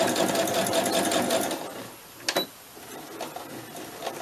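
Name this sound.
sewing machine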